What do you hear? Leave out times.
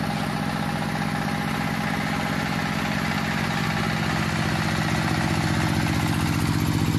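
Small stationary diesel engine running steadily under load as it drives a raw-brick (adobe) making machine being fed with clay.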